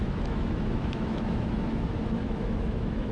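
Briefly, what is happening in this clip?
Wind rushing over the microphone of a camera riding along on a moving bicycle, with a steady low hum from the ride.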